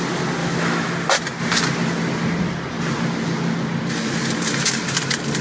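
Steady hum of a running peanut color-sorting machine, with a few sharp clicks. From about two-thirds of the way in, the clicks come thicker as shelled peanuts are scooped by hand from a metal tray.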